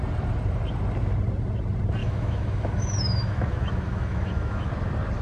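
Female Oriental magpie-robin singing: a clear, high whistled note that slides downward, given twice about three seconds apart, over a steady low background rumble.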